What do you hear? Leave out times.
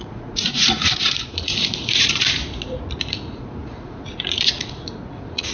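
Serrated cake knife sawing through soft sponge cake.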